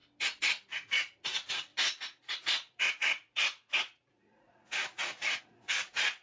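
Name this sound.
air duster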